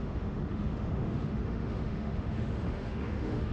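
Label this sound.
rumble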